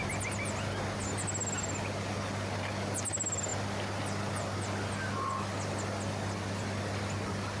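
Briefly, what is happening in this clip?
Small songbirds calling.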